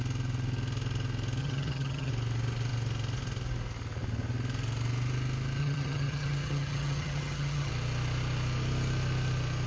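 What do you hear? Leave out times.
ATV engine running while under way, its note rising and falling with the throttle.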